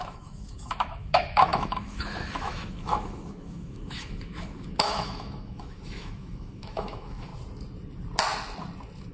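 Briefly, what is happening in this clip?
The metal-tube frame and plastic seat base of a folding rocking chair being handled and fitted together, giving irregular clicks, knocks and clatter, with a couple of quieter pauses.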